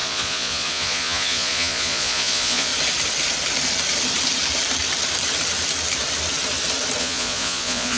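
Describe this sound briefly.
N gauge model train running along its track.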